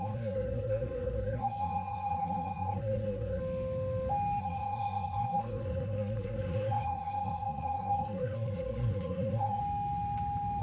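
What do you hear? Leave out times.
Railway level-crossing warning alarm from a pole-mounted loudspeaker.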